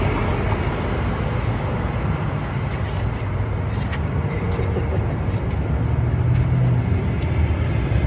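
Road traffic passing on a busy street: a steady noise of cars going by, swelling near the end as a car comes closer.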